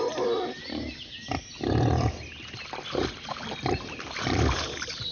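Wild boar grunting: short, low grunts, the two loudest about one and a half seconds in and near the end, with softer ones between.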